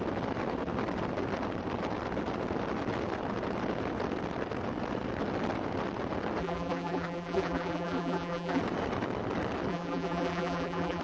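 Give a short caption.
Steady rush of wind over the microphone of a motorcycle-mounted action camera riding at about 35 to 45 mph, with the motorcycle running underneath.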